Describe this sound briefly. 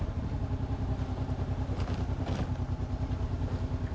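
Motorcycle engine running as the bike pulls away and rides along, a steady hum for most of the time.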